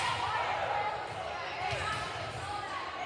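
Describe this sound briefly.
Indoor volleyball play in a reverberant gymnasium: players and spectators calling out and cheering.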